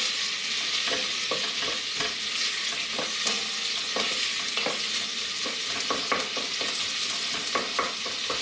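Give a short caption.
Chopped onions sizzling steadily in hot oil in a stainless steel pot, frying on a moderate heat to soften. A wooden spoon stirs them, with irregular light scrapes and knocks against the pot.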